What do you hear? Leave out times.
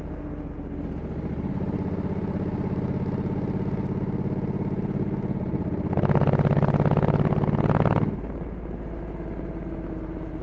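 Stock 2021 Honda Africa Twin 1100 DCT's parallel-twin engine running on the road, heard from the rider's seat.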